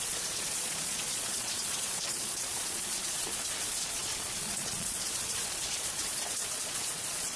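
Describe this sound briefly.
Steady rainfall: a constant hiss dotted with many sharp, separate raindrop hits.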